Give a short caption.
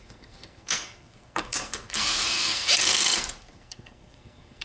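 Hand ratchet clicking in several quick runs as the bolts holding the gas tank onto the blower housing of a Briggs & Stratton lawn mower engine are undone, with single clicks and taps of the tool in between.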